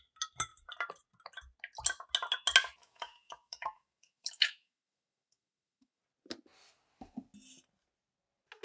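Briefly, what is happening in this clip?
Metal clinks and knocks from a stainless steel mixing bowl and utensils being handled, many small strikes in quick succession.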